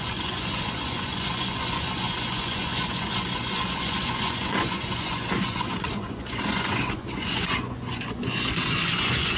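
Coconut cream being whipped by hand in a bowl: a steady, fast scraping of the beater against the bowl, broken by a few brief pauses in the second half.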